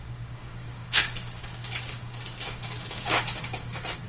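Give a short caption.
A trading-card pack's foil wrapper torn open by hand and the cards handled: faint scattered crinkles and clicks.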